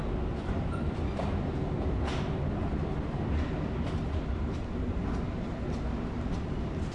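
Steady low rumble of an underground metro passage. A thump comes just after the start as the padded flexible door is pushed through, then footsteps click on the stone floor about twice a second.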